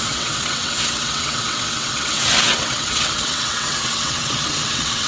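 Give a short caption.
Tap water running steadily into a sink of soap suds while a soaked bath sponge is squeezed under the stream, with about five brief louder squishes and splashes.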